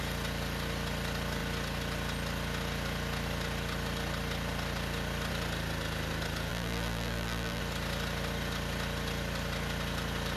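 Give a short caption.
Gas pressure washer engine, a Honda motor on a DeWalt pressure washer rebuilt as a drain jetter, running steadily while it drives water through the jetter hose.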